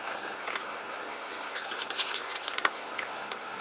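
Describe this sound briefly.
Cats crunching dry kibble.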